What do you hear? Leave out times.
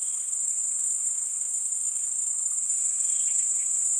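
Loud, steady insect chorus: one continuous high-pitched shrill with no break.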